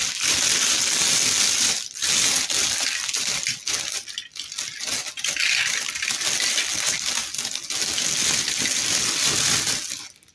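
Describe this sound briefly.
Clear plastic bag crinkling and rustling as hands press and rub it, in long stretches with brief pauses.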